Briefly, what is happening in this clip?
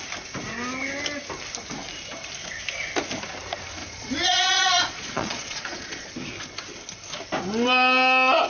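Goats bleating again and again.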